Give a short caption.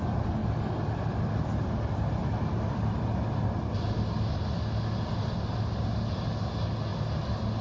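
New Holland CR8.90 combine harvesting corn, with a tracked tractor pulling a grain cart alongside: heavy diesel engines and machinery running at a steady, loud, even hum.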